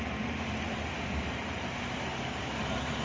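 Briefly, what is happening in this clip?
Diesel engine of a Caterpillar 140G motor grader running steadily as it grades dirt close by, with a thin steady whine above the engine note.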